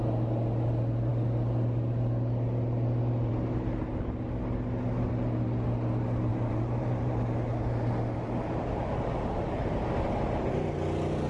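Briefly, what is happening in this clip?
Engine drone and road noise heard inside a car cruising at highway speed.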